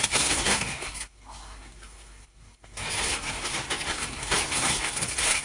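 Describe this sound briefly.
Christmas wrapping paper rustling and crinkling as it is handled and folded around a gift.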